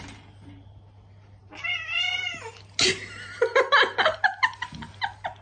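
Tabby cat caterwauling at another cat pressing up against it: one wavering yowl about one and a half seconds in, then a fast string of short, sharp cries and bursts of noise.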